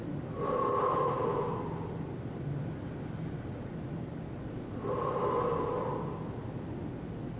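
A woman breathing hard while holding a plank: two long, heavy exhalations about four seconds apart, over faint room noise.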